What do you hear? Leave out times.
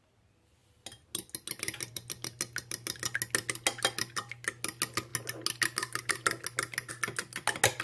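A metal fork beating eggs in a ceramic bowl.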